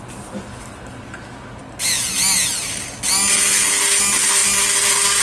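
Small handheld electric mini drill boring a hole into a wooden spatula handle. Its whine starts about one and a half seconds in with a wavering pitch, then from about halfway runs louder and steadier.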